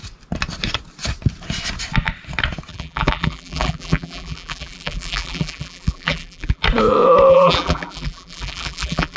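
Scattered small clicks, taps and scrapes of a hand working a bolt back out of the factory turbo-inlet mouthpiece in a diesel engine bay, with a brief pitched sound lasting about a second around six and a half seconds in.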